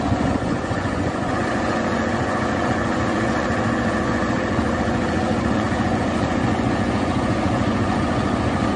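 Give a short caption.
Diesel engines of a truck-mounted crane and a concrete mixer truck running steadily.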